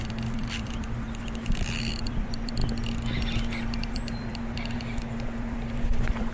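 Clicking and rustling from a baitcasting rod and reel being worked while fighting a hooked fish, over a steady low hum. Near the end there is a short exclamation that falls in pitch.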